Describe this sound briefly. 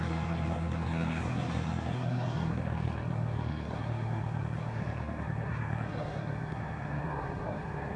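Cessna 172 Skyhawk's piston engine and propeller running at low taxi power, a steady low drone.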